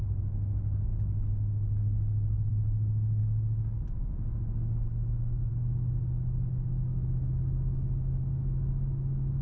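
Car engine and tyre noise heard from inside the cabin while driving: a steady low drone that dips briefly about three and a half seconds in and then carries on a step higher in pitch.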